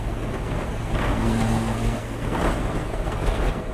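BMW 525 TDS 2.5-litre straight-six turbo diesel running under way, heard inside the car's bare metal cabin, with two brief swells in the noise.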